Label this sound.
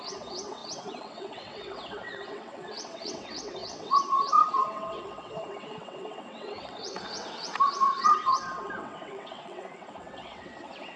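cuckoo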